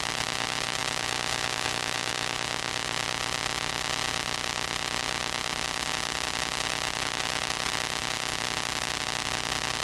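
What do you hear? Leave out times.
Steady static hiss with a low hum and a few steady tones, the noise floor of an old home-movie soundtrack.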